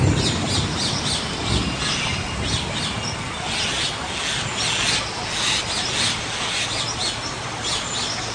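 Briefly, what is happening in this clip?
Rainforest storm ambience.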